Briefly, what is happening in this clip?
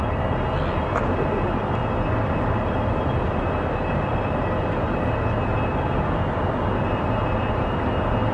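Steady low drone of a large ship's diesel engines and propulsion, from the hopper suction dredger Reimerswaal under way, with a few faint steady whining tones above the rumble.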